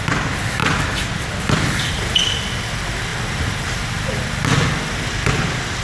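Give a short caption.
A basketball being dribbled on a concrete court.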